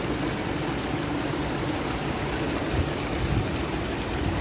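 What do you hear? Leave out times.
Water trickling and splashing over the small rock ledges of a shallow garden stream, a steady, even running-water sound.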